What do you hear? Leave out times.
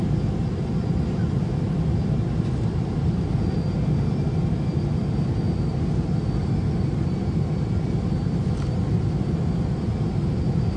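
Steady low rumble of engine and airflow noise inside a Boeing 777-200's cabin during the descent to land, with a faint thin high tone above it.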